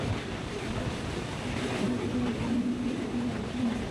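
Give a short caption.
Broad-gauge passenger train running at speed, heard from an open carriage window: a steady rumble of the wheels on the rails with a low hum underneath.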